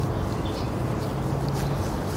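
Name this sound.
bird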